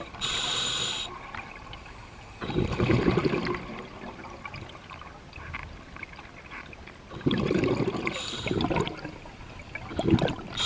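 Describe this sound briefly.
A scuba diver breathing underwater through a regulator.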